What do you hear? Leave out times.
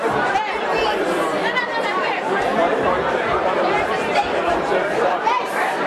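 Crowd chatter in a packed nightclub: many people talking over one another in a steady, loud din of overlapping voices.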